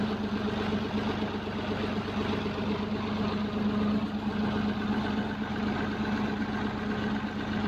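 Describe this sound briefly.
Fiat 480 Special tractor's three-cylinder diesel engine running steadily at a constant speed while driving a tube well pump.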